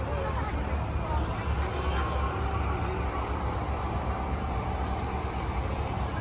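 Insects chirping in a steady, pulsing high trill over a constant low rumble.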